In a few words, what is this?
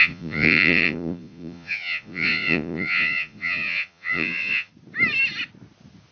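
predator call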